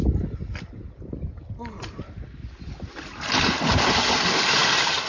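A person falling into the sea with a loud splash about three and a half seconds in, followed by a second or so of churning water. Before it, a low steady rumble.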